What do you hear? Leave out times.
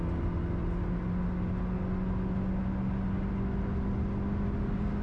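Ford Fiesta ST180's turbocharged 1.6 EcoBoost four-cylinder engine heard from inside the cabin at speed on track.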